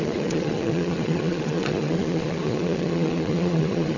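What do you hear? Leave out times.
A steady low mechanical hum from a running machine, with a few light clicks from a flat-blade screwdriver working at a small-engine carburetor.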